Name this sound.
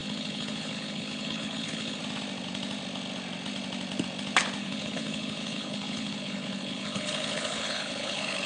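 chainsaw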